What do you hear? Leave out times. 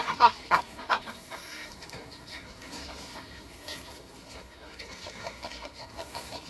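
Mixed farmyard poultry calling.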